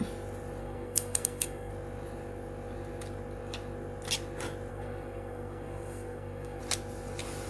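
A GoPro Hero 9 camera being pushed into its plastic Media Mod housing: sharp plastic clicks and taps, a quick run of three or four about half a second in, a couple more midway and one near the end, over a faint steady hum.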